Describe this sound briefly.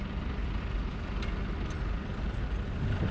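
A steady low rumble throughout, with faint scattered clinks and scrapes from a pair of horses drawing a single-furrow horse plough through stubble.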